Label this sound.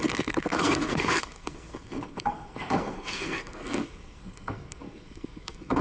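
handling noise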